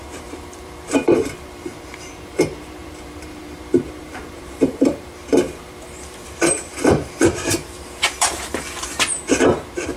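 Irregular clicks and knocks of the metal Minn Kota Talon jack-plate mounting bracket being shifted by hand to seat its alignment teeth, sparse at first and coming faster in the second half.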